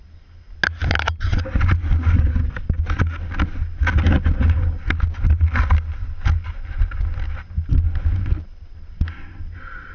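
Downhill mountain bike descending a dirt trail: low wind rumble on the microphone and frequent sharp knocks and rattles from the bike jolting over bumps, starting about half a second in.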